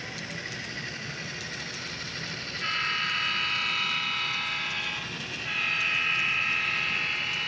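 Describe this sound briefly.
Sound-equipped HO scale model diesel locomotive blowing its chime horn in three long blasts over a steady rumble of the train running by. The rumble carries on after the horn stops.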